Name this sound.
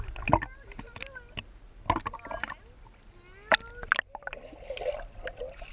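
water splashing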